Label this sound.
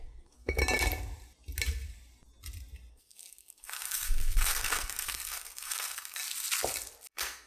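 knife chopping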